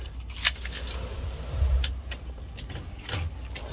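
A few light clicks and clinks of a key ring being handled, over a low steady hum.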